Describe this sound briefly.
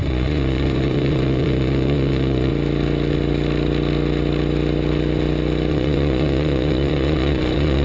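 2003 Suzuki SV1000S's 90-degree V-twin engine running under way.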